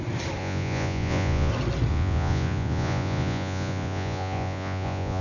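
Scattered voices of people and children in the background over a steady low rumble.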